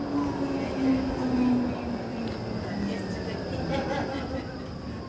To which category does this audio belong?
Soundscapes > Urban